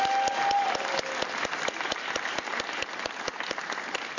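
Audience applauding, with a brief held tone sounding over the clapping in the first second.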